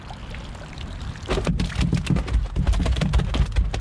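A wet keep sack full of carp being hauled out of the water and emptied onto a mat on a boat deck: water sloshing and dripping off the sack, then from about a second and a half in a rapid, irregular run of wet slaps and thumps as the sack and fish land and flop on the mat.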